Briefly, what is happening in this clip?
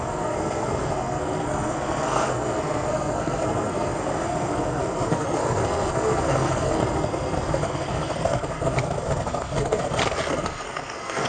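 Steady road and engine noise heard inside a car's cabin as it drives on a slushy highway.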